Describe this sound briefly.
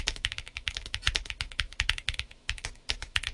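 Continuous typing on a Cidoo V65, an aluminium gasket-mount 65% mechanical keyboard with Quark Matte linear switches and Cherry-profile PBT dye-sub keycaps: a dense stream of keystrokes broken by a few brief pauses.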